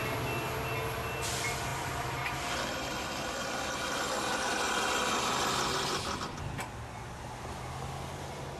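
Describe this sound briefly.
Railroad crossing bell dinging steadily.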